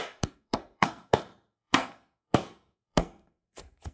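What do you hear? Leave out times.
Metal tap-shoe taps striking a wooden floor in quick rhythmic phrases of toe shunts.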